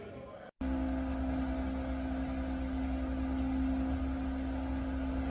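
A steady machine hum with one held low tone and a constant low rumble beneath it, starting abruptly after a brief silence about half a second in.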